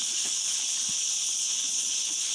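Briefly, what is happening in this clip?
Steady high-pitched chorus of insects droning, with faint scattered rustles of dry leaves.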